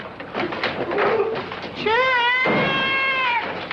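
Clattering and knocking, as of wooden crates tumbling, for about two seconds. Then a man's long, high-pitched yell that wavers and then holds for about a second and a half.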